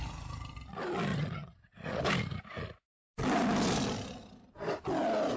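Several loud lion roars in a row, the film-logo lion roar of the MGM intro, with a short break of silence about two and a half seconds in.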